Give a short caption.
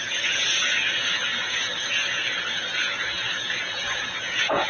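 Lemon-pepper seasoning shaken from a spice bottle over chicken in a wok: a faint, steady rattling.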